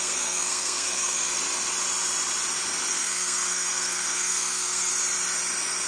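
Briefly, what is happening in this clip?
Pressure washer running steadily, its water jet hissing as it blasts dirt off a plastic canoe hull, with a faint steady hum under the spray.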